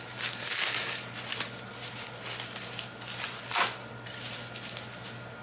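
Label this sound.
bubble wrap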